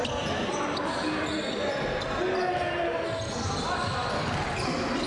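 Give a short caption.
Basketball game sound in a gymnasium: a ball bouncing on the hardwood floor amid players' voices, echoing in the large hall.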